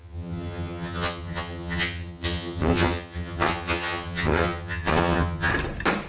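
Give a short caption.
Irregular run of sharp metallic clicks and clinks as a pick pries a snap ring out of an automatic transmission's clutch drum and the steel ring and drum knock against a steel workbench.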